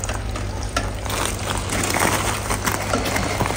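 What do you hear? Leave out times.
Pond water bubbling and lapping at the surface where aeration hoses release air, over a steady low hum, with a few short knocks now and then.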